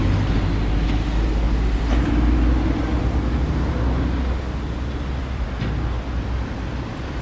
main root between Deutschlandsberg and Graz
Katrin Höllebauer
Lannach, Austria, December 2015